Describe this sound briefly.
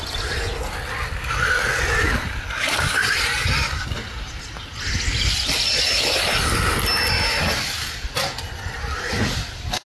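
Team Associated RC10 electric buggy running laps on a dirt track: the motor and six-gear transmission whine through its aluminium chassis, swelling and fading as it accelerates and passes, over the hiss of the tyres on dirt. A few sharp knocks from landings and hits come through along the way.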